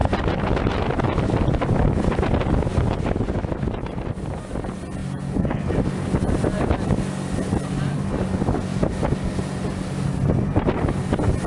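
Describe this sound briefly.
Outboard motor of a Zodiac inflatable boat running steadily under way, with wind buffeting the microphone.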